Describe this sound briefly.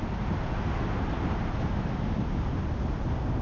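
Car driving with steady road and engine rumble and wind buffeting the microphone.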